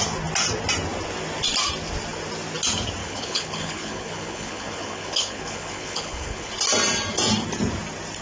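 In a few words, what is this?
cooking pan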